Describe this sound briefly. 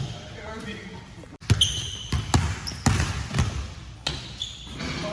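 Basketball dribbled on a hardwood court floor: a quick, uneven run of hard bounces as the player handles the ball against a defender.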